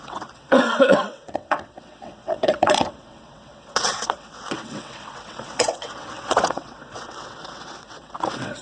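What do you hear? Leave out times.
Scattered small clicks, taps and knocks of a padlock being handled: a picked ASSA Ruko padlock is taken out of its vise clamp and turned over in the hand.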